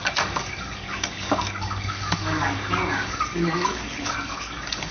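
Crumbs of soil and bits of root dropping onto a disposable aluminium foil pan in scattered ticks, with the soft rustle of the roots being handled; the sharpest tick comes about a third of a second in.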